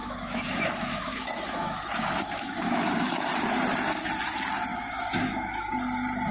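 Kubota skid-steer loader's engine running steadily while its bucket dumps a load of dirt and rubble. The dirt and stones pour out with a rattling hiss from about half a second in until about five and a half seconds in.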